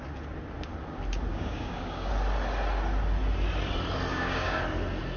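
A motor vehicle passing: a low rumble that swells from about one and a half seconds in, peaks, and fades near the end.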